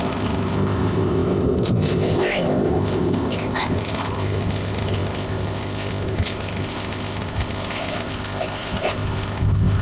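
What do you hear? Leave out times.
Steady low rumble of wind on the microphone and tyres rolling on pavement while cycling, with a few brief faint voices.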